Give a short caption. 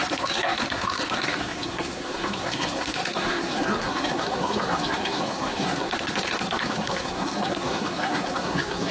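Thick white chicken chili in a pot.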